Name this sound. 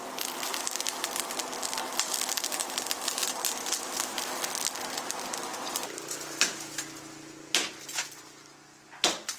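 forge fire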